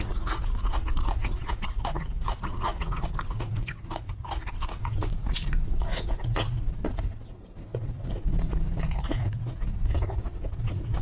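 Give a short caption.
Close-miked chewing of crunchy raw cucumber and mouthfuls of instant fried noodles: many quick crunches and wet clicks, with a brief lull late on.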